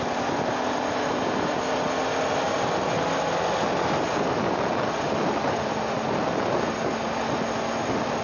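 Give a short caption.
Motorcycle engine running steadily at road speed under a constant rush of wind noise.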